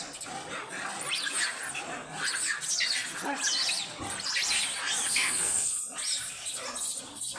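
A troop of rhesus macaques calling at once, many overlapping high calls that rise and fall in pitch, with one longer high cry about five seconds in. These are the agitated calls of rival monkey groups squaring off.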